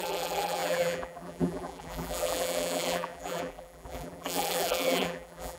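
Ryobi One+ cordless drill driving screws into a concealed door hinge: three short runs of motor whine, the pitch dropping at the end of each as the screw seats.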